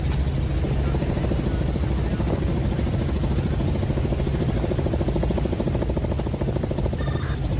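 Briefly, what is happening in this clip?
Helicopter in flight heard from on board: loud, steady engine and rotor noise.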